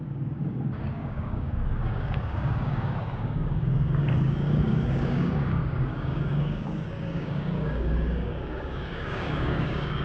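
Cars driving past close by on a city street: engine rumble and tyre noise swell as they approach, loudest about halfway through, with a second, smaller swell near the end.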